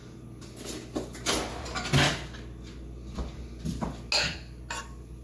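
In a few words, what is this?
dishes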